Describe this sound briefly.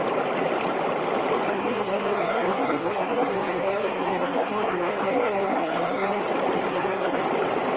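A small stream flowing steadily over rocks and a low cascade, an even rushing and splashing of water.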